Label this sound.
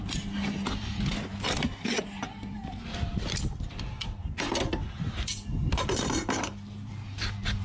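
hoof rasp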